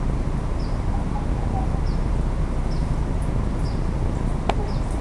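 Short high chirps repeating about once a second from a small animal, over a faint outdoor background, with a few fainter, lower chirps. A single sharp click about four and a half seconds in.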